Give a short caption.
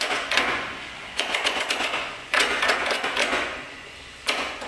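Rapid metallic clicking and rattling of a surface-mounted rim lock's mechanism as its knob is turned back and forth by hand. It comes in three or four dense bursts.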